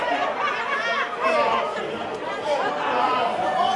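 Indistinct voices of several people chattering at once, quieter than the amplified preaching.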